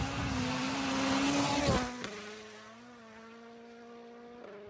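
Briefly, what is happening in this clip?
Two rally cars pass flat out, one after the other.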